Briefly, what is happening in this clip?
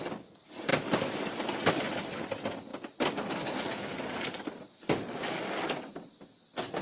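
Rocks being pulled and tossed out of a pickup truck's bed, clattering and scraping against the metal bed and against each other in bursts of knocks with short pauses.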